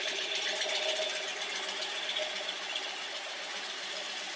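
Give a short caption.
Bowl gouge cutting green maple on a spinning square bowl blank on a lathe, throwing off wet shavings.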